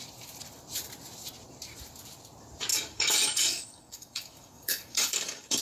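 A few sharp metallic clinks and clatters as tools and wire are handled, the loudest a short cluster about halfway through, then several single clicks near the end.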